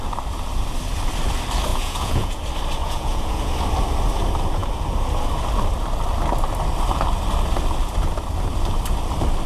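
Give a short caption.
A car driving in the rain: steady low rumble of the engine and tyres on a wet road, under a constant hiss of rain and spray, with a few sharp ticks scattered through.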